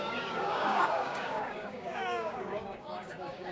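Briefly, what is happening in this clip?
A crowd of children chattering and calling out together, with louder excited shouts now and then.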